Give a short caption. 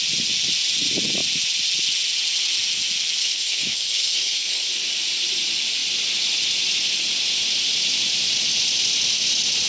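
Insect chorus.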